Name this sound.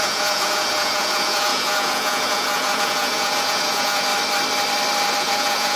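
CNC mill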